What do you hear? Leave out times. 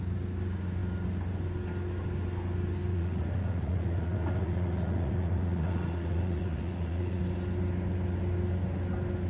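Moored ferry's diesel machinery running with a steady low hum, several even tones stacked over one another.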